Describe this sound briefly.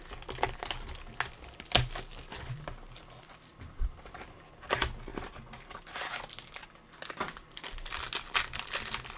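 Wrappers of Topps Museum Collection baseball card packs being torn open and crinkled by hand.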